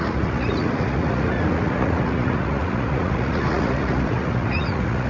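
Steady noise of sea surf and wind on an open shore, with a few faint high chirps.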